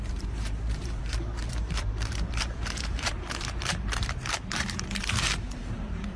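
Steady low rumble of wind on the microphone, with a fast run of clicks and rattles from about a second in until about five seconds in.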